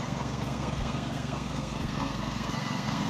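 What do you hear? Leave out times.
SAAM-GC102 grain collector running on its small single-cylinder petrol engine: a steady engine drone with a rushing, hissing noise over it as the machine sweeps up dried cloves from the drying floor.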